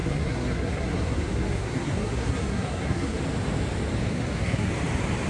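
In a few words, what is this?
creek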